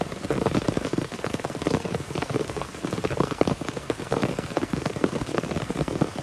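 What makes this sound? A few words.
rain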